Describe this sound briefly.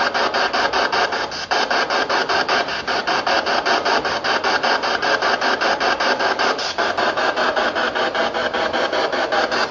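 PSB7 spirit box sweeping through radio frequencies.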